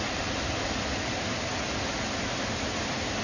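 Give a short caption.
Waterfall and rapids: water pouring over rock ledges in a steady rush.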